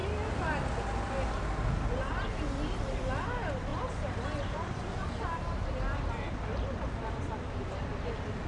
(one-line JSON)
{"title": "Perugia, Italia - traffic and voice in front of the university", "date": "2014-05-21 17:02:00", "description": "people waiting for the bus, traffic\n[XY: smk-h8k -> fr2le]", "latitude": "43.11", "longitude": "12.39", "altitude": "450", "timezone": "Europe/Rome"}